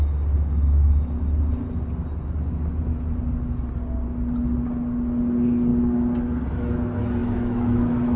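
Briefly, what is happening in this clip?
Road traffic on a city street.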